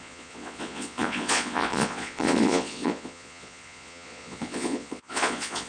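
Plastic ball-pit balls clattering and rustling against each other and the plastic tub as a mink burrows through them, in bursts about a second in and again near the end.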